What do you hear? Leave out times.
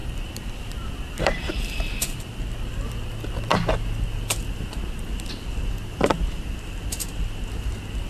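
Knife cutting broccoli on a plastic cutting board: about a dozen sharp, irregular taps of the blade striking the board, with a faint steady high-pitched tone underneath.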